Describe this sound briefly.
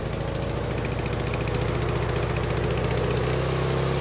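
DAC 1050 XL petrol lawn mower engine starting and catching at once.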